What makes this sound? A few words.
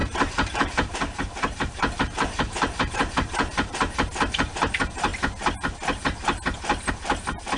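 vehicle axle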